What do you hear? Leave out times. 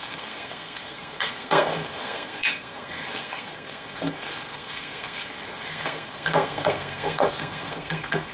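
A cloth rubbing linseed oil into the wooden parts of an antique plough plane.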